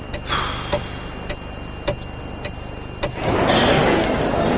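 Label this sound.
clock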